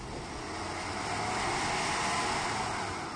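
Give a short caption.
Old Mahindra Thar's diesel engine revving hard as the jeep strains, stuck nose-deep in mud.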